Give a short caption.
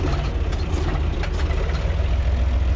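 UTB 445 tractor's diesel engine running steadily, heard from inside the cab.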